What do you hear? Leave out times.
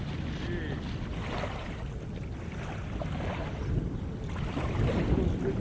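Wind on the microphone over open river water, a steady low rumble with light water sounds from paddle boards being paddled.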